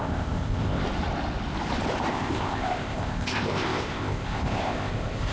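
Sea waves washing onto the beach, a wash swelling every couple of seconds, with wind noise on the microphone.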